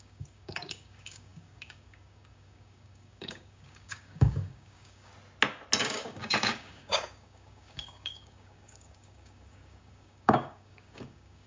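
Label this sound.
kitchen utensils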